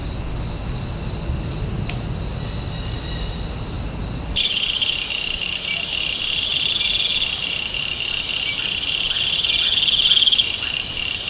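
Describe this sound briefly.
Night insects chirping in a steady rhythmic chorus, played at double speed.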